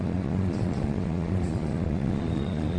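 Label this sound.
barbell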